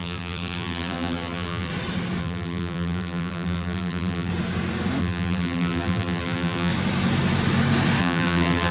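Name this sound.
vehicle engine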